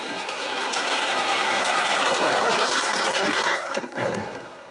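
A small home-made rail wagon with a rider rolling down a narrow-gauge field railway, its wheels rattling and clattering on the steel track. The clatter grows louder as it comes closer, then falls away, with a few separate sharp clicks near the end.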